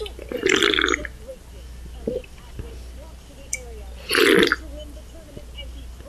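Two short gulps from a person drinking from a can: one about a second in, and a louder one about four and a half seconds in.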